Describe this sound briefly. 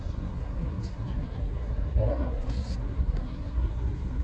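Outdoor ambience.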